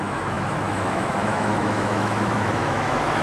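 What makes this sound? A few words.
traffic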